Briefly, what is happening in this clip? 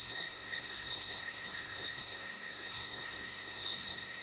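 A steady, high-pitched drone of forest insects runs throughout.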